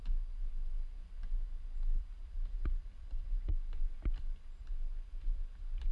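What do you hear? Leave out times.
Footsteps on stone trail steps: irregular sharp clicks and knocks.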